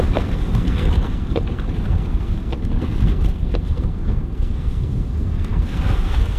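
Wind buffeting the microphone over a low rumble of the boat and water sloshing against the hull. About six seconds in, splashing as a sailfish thrashes at the surface alongside.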